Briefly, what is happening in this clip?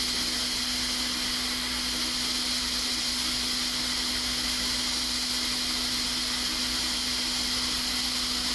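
Quick 861DW hot air rework station blowing on a logic board to desolder the old backlight driver chip.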